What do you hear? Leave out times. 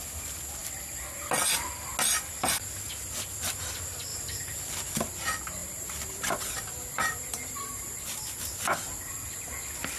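Knife chopping food on a cutting board.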